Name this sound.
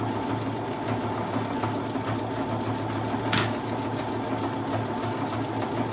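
sewing machine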